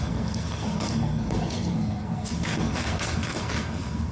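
A tarot deck being shuffled by hand, the card edges making faint clicks: one about a second in, another half a second later, then a quicker run of clicks in the second half.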